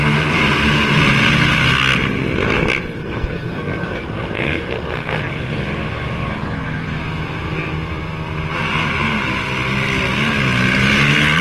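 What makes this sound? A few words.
ATV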